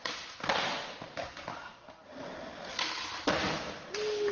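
Skateboard wheels rolling on a smooth concrete floor, with sharp clacks of the board being popped and landed in flatground tricks: three clear strikes, the loudest about three and a half seconds in.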